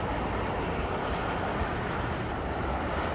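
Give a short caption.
Boeing 787-9 airliner's jet engines on landing approach, a steady rushing roar that swells as the aircraft passes close by and fades as it descends toward the runway.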